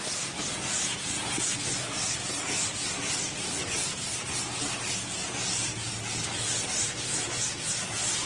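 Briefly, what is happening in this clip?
Chalkboard duster wiping chalk off a board, a steady dry scrubbing of quick back-and-forth strokes.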